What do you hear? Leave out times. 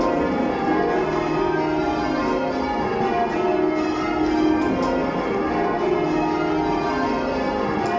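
Change ringing on the minster's ring of church bells, cast in 2017 with a 21 cwt tenor in E♭: bells strike one after another in a continuous stream of rows that step down in pitch, heard from the ringing room below.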